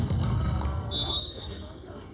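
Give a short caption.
Basketball bouncing on a hardwood gym floor during play, with players' footfalls and indistinct shouts from the players.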